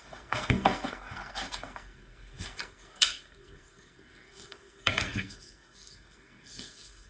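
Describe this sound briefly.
Hands handling kitchen knives and a knife box on a plastic cutting board: scattered taps, clicks and knocks.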